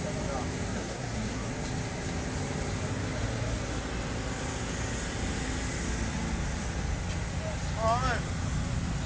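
Steady city street noise of traffic with a low hum. A person's voice is heard briefly about seven and a half seconds in.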